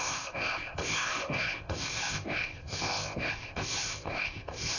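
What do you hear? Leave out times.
Restored vintage floor bike pump being worked to inflate a rubber balloon.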